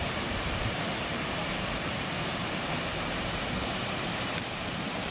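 Waterfall: water cascading over rock slabs into a pool, a steady, even rush.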